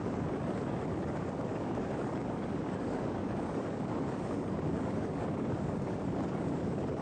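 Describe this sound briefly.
A 90 hp outboard motor runs steadily at speed, pushing a small motorboat, mixed with wind buffeting the microphone and water rushing past the hull.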